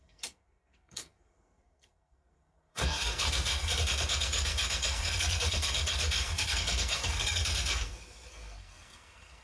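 UAZ 469's starter cranking the engine for about five seconds without it catching, then cutting off, after two clicks of the ignition key; the engine is getting no fuel.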